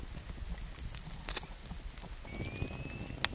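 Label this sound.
campfire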